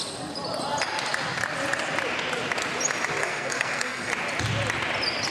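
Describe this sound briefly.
Table tennis rallies.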